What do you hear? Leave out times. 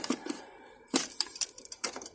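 Irregular clicks, knocks and scrapes of hard plastic and metal parts being handled at a car battery: the Cadillac SRX's positive battery-terminal fuse block being worked loose and lifted off the battery top.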